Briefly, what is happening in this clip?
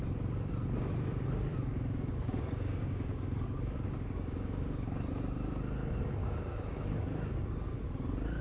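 Dual-sport dirt bike engine running steadily as it rides along a dirt trail.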